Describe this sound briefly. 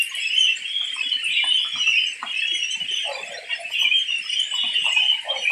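A large flock of young goslings peeping all together in a dense, continuous chorus of high calls.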